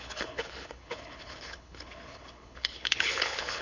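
Small paperboard box being opened by hand: light taps and cardboard rubbing as the inner tray slides out, then louder rustling of plastic wrapping about three seconds in.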